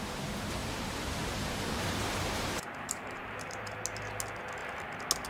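Steady rain falling, fading in at the start. About halfway through it cuts off abruptly to a quieter room with scattered keyboard clicks of typing.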